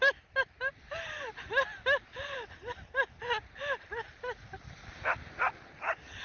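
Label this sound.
dog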